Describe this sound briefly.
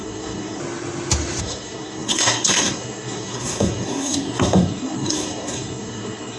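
Utensils knocking against a granite-coated nonstick frying pan as spice-coated chicken pieces are tipped in and pushed around with a wooden spatula. The knocks are scattered.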